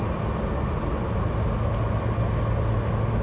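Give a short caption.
CSX diesel freight locomotives approaching, their engines making a loud, steady low drone with a few sharp clicks and some wavering higher sounds.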